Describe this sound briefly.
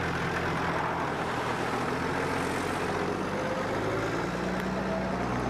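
New Holland T6070 tractor's six-cylinder diesel engine running steadily under load as it pulls a grass harrow.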